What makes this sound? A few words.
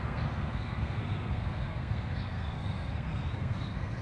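vehicle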